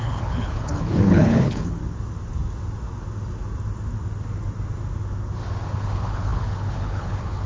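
A steady low rumble, with one brief louder sound about a second in.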